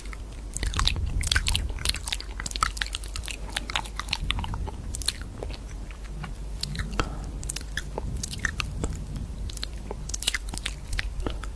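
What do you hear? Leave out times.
Dense, irregular crisp crunching and clicking, with heavier crunches here and there, over a steady low hum.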